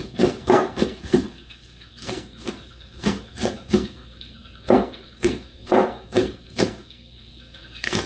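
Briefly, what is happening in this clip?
Kitchen knife chopping green onions on a plastic cutting board: sharp chops in quick runs of several strokes, with short pauses between runs.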